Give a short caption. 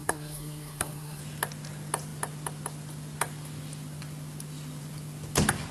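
Table tennis rally: the celluloid ball clicks sharply off bats and table at uneven intervals.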